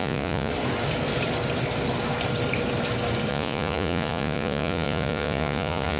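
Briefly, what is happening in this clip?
Aquarium water pouring and trickling steadily, as from a running filter, with a steady electric hum underneath.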